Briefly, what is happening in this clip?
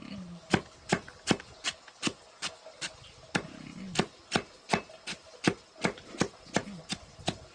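Steady, rapid chopping.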